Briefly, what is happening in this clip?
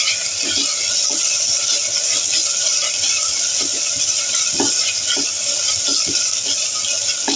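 Sliced onions and shallots sizzling as they sauté in butter in a pan while being stirred, with scattered light clicks and ticks throughout.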